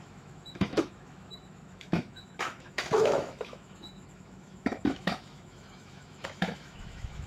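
Scattered clicks and knocks of hard plastic cordless drill bodies being handled and set down, with a louder scraping shuffle about two and a half seconds in.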